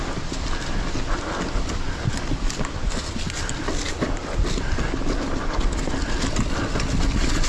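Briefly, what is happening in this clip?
Mountain bike riding a technical trail strewn with fallen leaves: tyres rustling and crunching through the leaves, with frequent knocks and rattles from the bike over rough ground.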